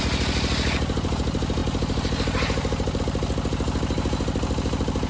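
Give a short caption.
A homemade table circular saw ripping a teak beam lengthwise, a steady cutting noise over the machine's constant low hum.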